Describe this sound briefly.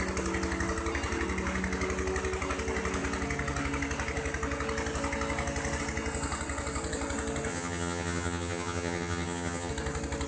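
FARA SD1148 diesel engine running steadily under load, driving a 12-inch tube well pump, with a fast, even firing beat. Water gushing from the pump's outlet pipe adds a hiss.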